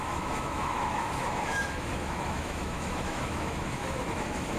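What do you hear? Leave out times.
MTR Tung Chung Line K-train, a Kawasaki-built electric train, running, heard from inside the car: a steady low rumble of wheels on rail with a faint thin whine.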